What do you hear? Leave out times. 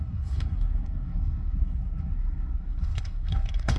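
Harbor Freight torque wrench's ratchet head clicking in short quick runs and single clicks as it tightens main breaker lug screws, over a steady low rumble.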